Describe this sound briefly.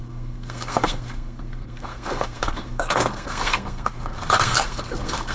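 Cardboard trading-card box being opened by hand: the top flap is pulled up and torn open, with short papery rips, rustles and crinkles.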